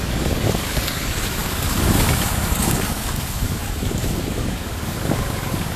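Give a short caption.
Wind buffeting the microphone of a moving motorcycle, over the running of its engine and tyre noise.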